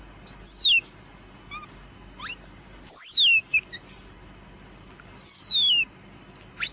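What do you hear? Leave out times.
Palm civet (musang) calling.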